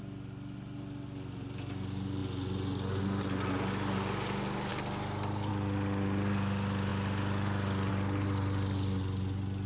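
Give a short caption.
Briggs & Stratton Quantum single-cylinder four-stroke engine on a Craftsman push mower: a first pull fails.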